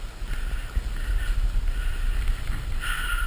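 Skiing or snowboarding through snow in the trees, heard from the rider's action camera: a steady sliding rumble with wind buffeting the microphone and a patchy scraping hiss, briefly louder a bit after two and a half seconds in.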